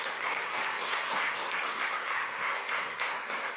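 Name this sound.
applause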